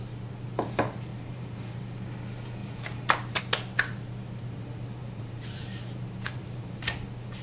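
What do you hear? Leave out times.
Wooden rolling pin and hands working kulcha dough on a marble board.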